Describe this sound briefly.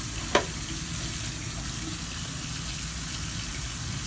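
Sink faucet running steadily while hands are washed under the stream.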